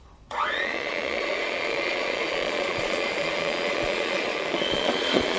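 Handheld electric mixer switched on about half a second in, its motor whining up to speed and then running steadily as the twin beaters whip egg whites in a plastic bowl, with a few light taps of the beaters against the bowl.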